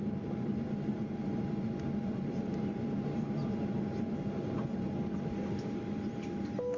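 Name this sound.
jet engine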